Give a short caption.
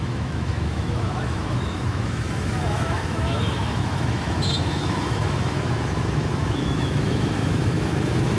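Busy street traffic, mostly motorbikes, with engines passing close and a few short horn toots. Voices of passers-by mix in.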